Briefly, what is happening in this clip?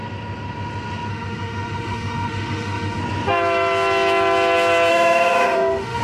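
Diesel-electric freight locomotives led by a GE C44AC approaching, their rumble growing steadily louder.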